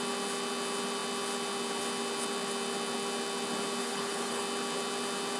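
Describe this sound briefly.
Steady electrical hum with several fixed tones over a constant hiss, unchanging throughout; no other sound stands out.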